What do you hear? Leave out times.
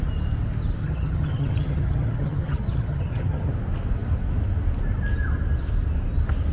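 Steady low rumble of city traffic, with short bird chirps now and then.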